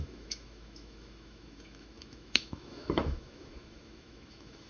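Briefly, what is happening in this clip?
Small scissors snipping a yarn tail, among soft rustling of yarn and a crocheted piece being handled, with several short, faint clicks.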